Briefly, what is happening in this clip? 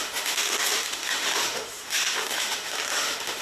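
Inflated latex modelling balloons rubbing and squeaking against each other and against the hands as they are twisted and wrapped together, in a string of irregular scrunching rubs.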